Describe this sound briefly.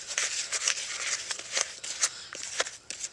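Wooden stick stirring and scraping a lumpy, gritty mix of cement and sodium silicate against the sides and bottom of a plastic tub.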